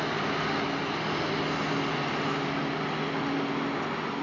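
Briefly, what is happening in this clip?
Diesel engine of a Kenworth semi truck running steadily at low speed.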